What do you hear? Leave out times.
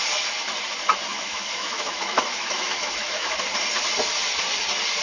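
Large vertical band saw running and ripping planks, a steady hiss of blade through wood that brightens and eases in stretches as boards are fed through.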